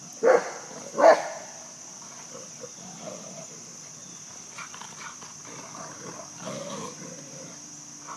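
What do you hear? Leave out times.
Rottweilers barking during play.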